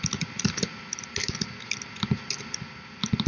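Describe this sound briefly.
Typing on a computer keyboard.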